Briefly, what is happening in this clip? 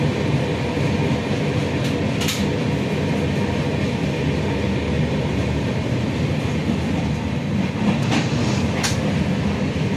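Tejas Rajdhani Express coach running along the track, heard from inside the carriage: a steady rumble of wheels on rails with rail clatter and a couple of sharp clicks.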